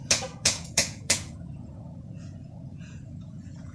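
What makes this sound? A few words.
hammer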